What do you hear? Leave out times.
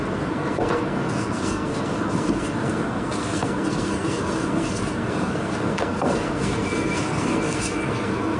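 Wooden rolling pin rolling out a ball of dough on a floured granite countertop, a soft rubbing sound.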